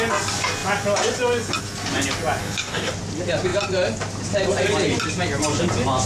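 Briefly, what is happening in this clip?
Restaurant kitchen in service: pans sizzling, with spoons and pans clinking and scraping over a steady low hum.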